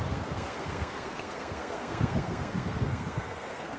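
Shallow river running over stones, with wind buffeting the microphone in low gusts near the start and again past the middle.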